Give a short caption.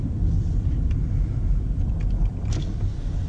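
Car driving, heard from inside the cabin.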